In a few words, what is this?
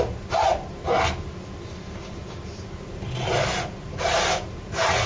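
spoon scraping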